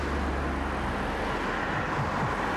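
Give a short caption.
Urban traffic noise.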